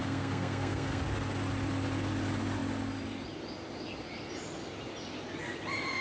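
A steady low hum over a hiss that stops about three seconds in, leaving quieter open-air ambience. A few short bird chirps come near the end.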